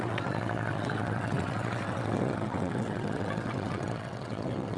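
Steady low mechanical hum with a constant pitch, heard under outdoor noise, with faint distant voices.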